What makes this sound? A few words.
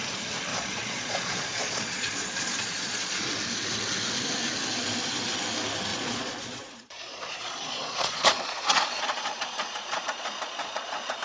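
toy train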